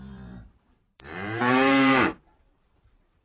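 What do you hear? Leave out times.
A cow mooing over and over.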